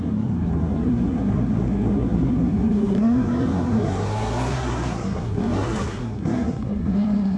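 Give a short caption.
ATV engines.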